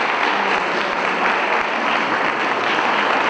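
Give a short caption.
Audience applauding, a long, steady round of clapping.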